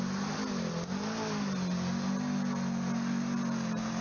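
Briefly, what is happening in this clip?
VW Beetle's air-cooled flat-four engine revving hard under load on a muddy climb.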